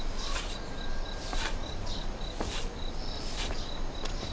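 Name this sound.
broom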